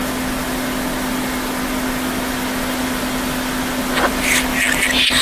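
A steady hum with a background hiss. About four seconds in, a budgerigar starts chattering in quick high chirps, played in reverse.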